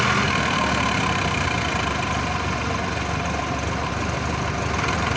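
Swaraj 855 tractor's diesel engine running steadily under load as it pulls a heavily loaded trolley through deep mud.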